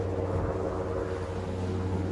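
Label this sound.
engine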